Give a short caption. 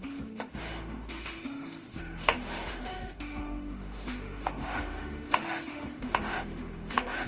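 Chef's knife cutting a red bell pepper on a bamboo cutting board: irregular taps of the blade on the board.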